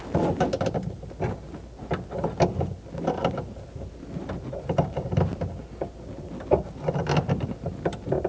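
Irregular metallic clicks, knocks and scrapes of a wrench working the nut of a water supply line on an under-sink shutoff valve.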